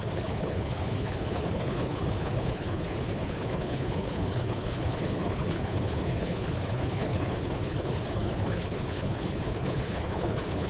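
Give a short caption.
Steady low rumbling noise that does not change: an ambient sound bed with no distinct events.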